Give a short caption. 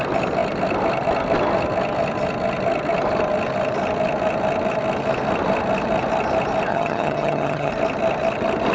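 Electric bike riding along a paved trail.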